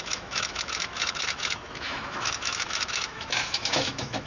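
Computer keyboard typing: quick, irregular keystroke clicks in two runs, with a short pause about two seconds in.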